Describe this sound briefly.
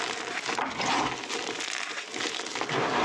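Hard, crunchy chunks of reformed gym chalk crushed in bare hands, a continuous dense crunching and crackling of many small snaps as the pieces break and crumble.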